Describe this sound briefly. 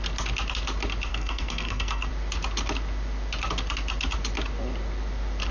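Typing on a WASD Code v2 mechanical keyboard with Cherry MX Clear tactile, non-clicky switches, at about 50 words per minute: fast runs of key strokes broken by short pauses.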